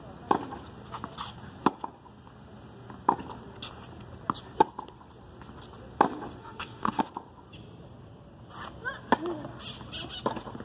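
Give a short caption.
Tennis ball struck by rackets and bouncing on an acrylic hard court during serves and rallies.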